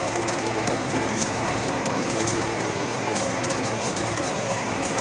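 Flake ice machine running with a steady hum and hiss, with scattered light ticks as ice flakes drop onto the pile.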